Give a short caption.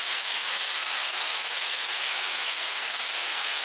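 Insects chirping in quick repeated trains over a steady high hiss, with a faint bird chirp now and then.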